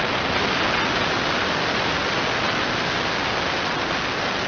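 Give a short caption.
Airflow rushing over the onboard camera of an RC flying wing in flight.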